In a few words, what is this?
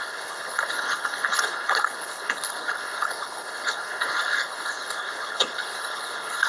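water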